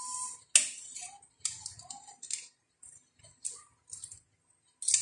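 A metal fork clicking and scraping against the inside of a stainless steel pot as boiled pork leg is prodded and turned in it: a string of separate sharp clicks and scrapes.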